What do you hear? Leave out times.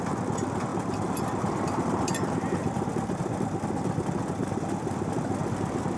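An old single-cylinder stationary farm engine (hatsudoki) running steadily with fast, even firing beats. It is smoking heavily, a sign of the poor maintenance that its operator names.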